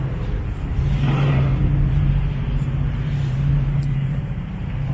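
A motor vehicle engine running with a steady low hum, with a brief swell of noise about a second in.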